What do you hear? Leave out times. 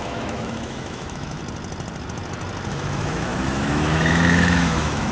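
Motorcycle engines pulling away from a traffic light over steady street-traffic noise.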